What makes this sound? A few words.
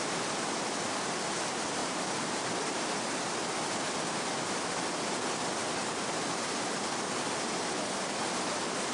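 waterfall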